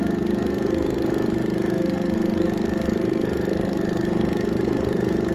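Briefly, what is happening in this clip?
16mm film projector running during transfer: a steady, unchanging mechanical hum with a fast fine clatter underneath.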